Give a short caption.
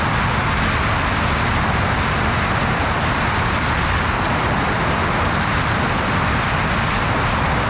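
Steady in-flight noise of a Cessna 140A light plane, heard from its left wing: engine and propeller drone under a constant rush of wind.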